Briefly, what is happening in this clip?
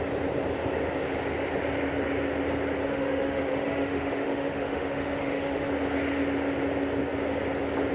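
Bobcat compact track loader's diesel engine running steadily under work, with a steady whine over it.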